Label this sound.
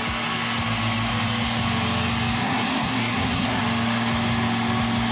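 road roller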